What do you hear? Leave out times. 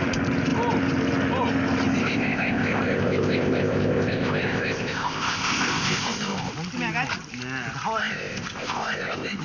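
Boat engine running steadily at idle with wind and water noise.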